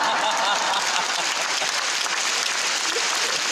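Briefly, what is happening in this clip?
Large audience applauding steadily.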